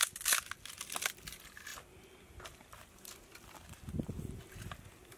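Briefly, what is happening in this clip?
Dry twigs and leaf litter crunching and snapping.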